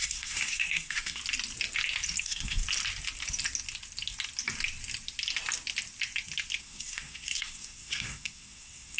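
Cumin seeds and dried red chillies sizzling and crackling in hot oil for a tadka (tempering), stirred with a spoon at first. The crackling thins out and gets quieter toward the end.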